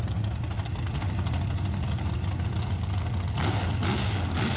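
A vehicle engine idling steadily, a constant low hum with no revving.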